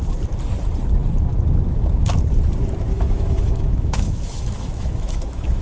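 Wind buffeting the microphone and sea water lapping at a small open boat's hull, with several sharp slaps of water, the loudest about two and a half and four seconds in.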